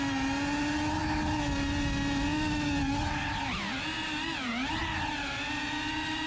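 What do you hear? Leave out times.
FPV racing quadcopter's brushless motors and propellers giving a steady buzzing whine in flight, with the pitch dipping briefly and recovering a few times as the throttle is eased and opened again.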